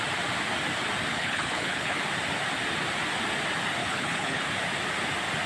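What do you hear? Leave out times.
Floodwater pouring from the open spillway gates of a masonry dam and down its stepped face: a loud, steady rush of falling water.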